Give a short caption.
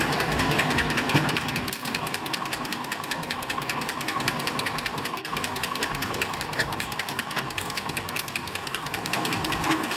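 Automatic screw-making machine with a vibratory bowl feeder running at speed: a fast, even mechanical clatter that goes on without a break.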